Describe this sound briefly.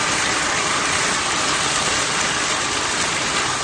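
Cauliflower and soy mince sizzling and bubbling in sauce in a non-stick frying pan as a spatula stirs them.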